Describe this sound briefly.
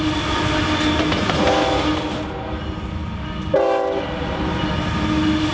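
Freight locomotive's multi-chime air horn blowing a series of blasts.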